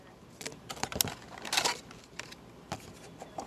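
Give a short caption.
Toy packaging being opened by hand: irregular clicks and crackling rustles of a cardboard box and its clear plastic blister tray.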